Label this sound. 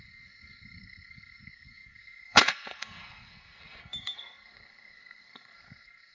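gunshot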